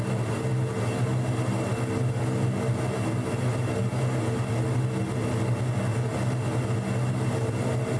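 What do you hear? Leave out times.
Large ducted fan on an evaporative water-recovery test rig running steadily: an even drone with a strong low hum and fainter steady tones above it.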